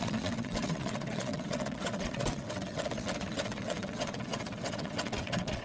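A Domestic side-shaft hit-and-miss engine running and belt-driving a string-making (braiding) machine, the two together giving a dense, fast mechanical clatter of many small clicks, with one louder knock about two and a half seconds in.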